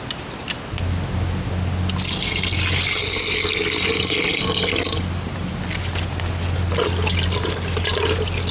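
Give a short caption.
A hand swishing and splashing in water inside a clay pot, washing frogs.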